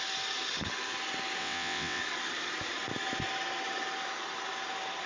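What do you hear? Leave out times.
iRobot Roomba 690 robot vacuum running across a hardwood floor: a steady whir of its suction fan and brushes with a thin, steady high whine.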